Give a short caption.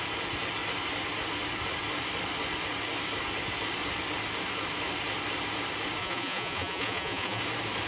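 Homemade band sawmill running with a steady, unchanging whirring hiss.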